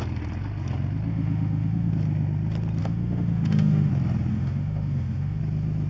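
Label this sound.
car engine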